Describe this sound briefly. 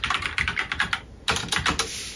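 Typing on a computer keyboard.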